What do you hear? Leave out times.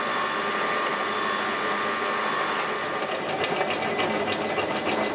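Pillar drill running, its twist bit cutting a hole through folded steel plate.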